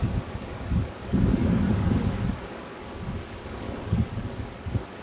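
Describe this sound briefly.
Wind gusting on the microphone in irregular low buffets, with leaves rustling and a steady outdoor hiss.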